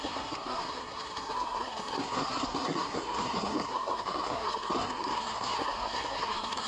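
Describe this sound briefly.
Cooper Super Sprint dog sled moving over a snowy trail: a steady scraping hiss from the runners, with scattered knocks and rattles from the sled.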